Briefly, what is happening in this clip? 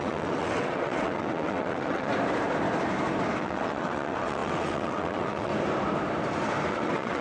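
Loaded railroad tank cars of a freight train rolling past: a steady rumble of steel wheels on rail, with clicking as the wheels cross rail joints.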